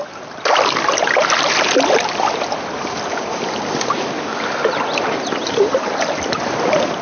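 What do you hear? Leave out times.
Water splashing in a shallow river as an Atlantic salmon is tailed by hand and held for release, in several separate bursts.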